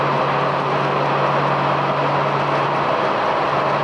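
Airbus A320-211's twin CFM56 turbofan engines running at idle thrust as the airliner taxis: a steady rushing noise with a low steady hum underneath.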